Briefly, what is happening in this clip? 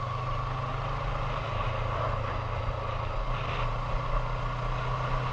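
Motorcycle engine running steadily while riding at low speed, its note rising and falling gently.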